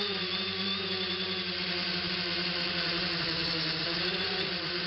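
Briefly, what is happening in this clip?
Tricopter's three brushless motors and propellers running in flight, a steady, loud mechanical whir heard from the onboard camera. Its pitch wavers slightly as the throttle shifts.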